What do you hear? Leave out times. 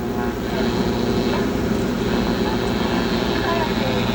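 1960 Philco tube AM radio playing through its speaker.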